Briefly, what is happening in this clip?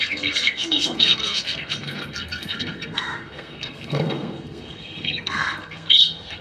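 A colony of budgerigars chirping and chattering continuously.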